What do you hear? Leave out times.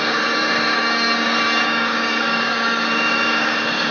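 Ryobi cordless heat gun running steadily, blowing hot air: an even fan whir with a few faint steady tones.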